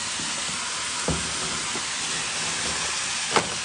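A steady hiss, with two light knocks, one about a second in and one near the end.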